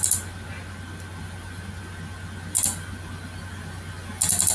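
Computer mouse clicking in three short clusters of rapid clicks, one at the start, one about halfway through and one near the end, as a material library is scrolled and clicked through.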